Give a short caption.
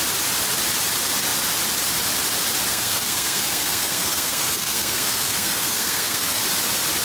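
Rushing river water, a steady full hiss.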